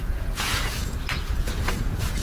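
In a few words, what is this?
hand tools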